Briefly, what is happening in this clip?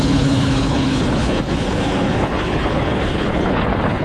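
Wind rushing over the microphone of a moving motorbike, mixed with road and traffic noise.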